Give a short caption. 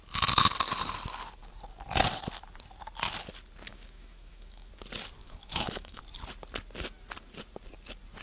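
Close-miked crunching and chewing of a crisp chocolate-cream-filled wafer.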